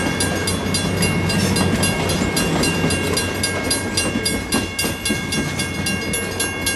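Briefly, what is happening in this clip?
Railroad crossing bell ringing steadily as the Napa Valley Wine Train's locomotive sounds four horn blasts, the last the longest, for the grade crossing.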